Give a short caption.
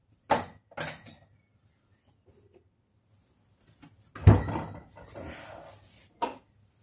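A small fridge being opened and a glass beer bottle taken out.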